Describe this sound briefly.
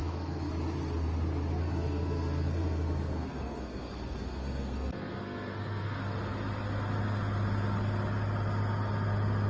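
Heavy diesel truck engines running under load with a steady low drone.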